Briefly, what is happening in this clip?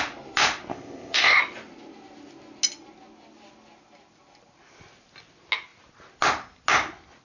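Hand hammer striking a hot tool-steel bar held in tongs on a steel anvil, drawing out a taper.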